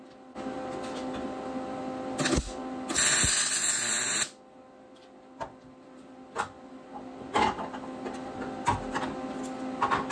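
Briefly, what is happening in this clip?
MIG wire welder tack-welding a sheet-metal patch panel onto a car's frame rail. Several short bursts of arc crackle come with pauses between them.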